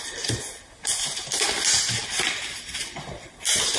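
A paper disc being folded in four by hand and its folds pressed flat: soft paper rustling with a sharper crackle about a second in and another near the end.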